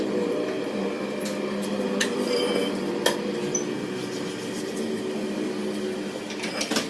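Workshop noise: a steady machine hum with scattered sharp metallic clinks and taps, the loudest about three seconds in and another pair near the end.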